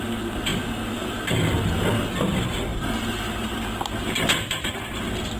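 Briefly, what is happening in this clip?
LNER B12 4-6-0 steam locomotive No. 8572 moving off: scattered metallic knocks and clanks.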